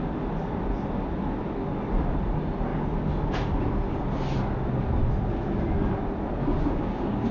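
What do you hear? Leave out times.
Low-floor light rail tram running, a steady rumble of the train throughout.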